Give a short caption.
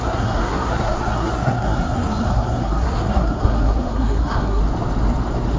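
TEM2 shunting locomotive's six-cylinder diesel engine running steadily as it moves a coupled VL10 electric locomotive along, with the rumble of wheels on the rails.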